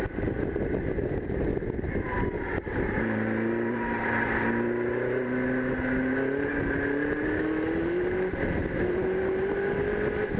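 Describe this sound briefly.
In-car sound of a TVR Tuscan Challenge race car's 4.5-litre AJP V8 at racing speed.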